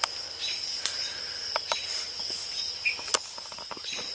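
Insects trilling steadily in one continuous high tone, with a few sharp clicks scattered through it and a brief bird chirp about three seconds in.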